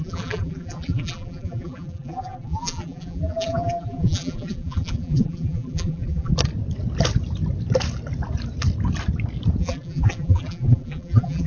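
Sea water lapping and splashing against shoreline rocks: a steady low rumble broken by many short irregular splashes and gurgles. A few short whistle-like tones sound about three seconds in.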